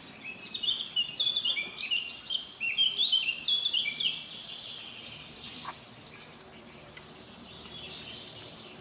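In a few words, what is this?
bird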